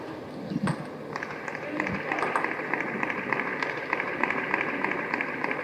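A table tennis ball tapped twice near the start, then a fast, even patter of light clicks over the hall's background noise from about one and a half seconds in.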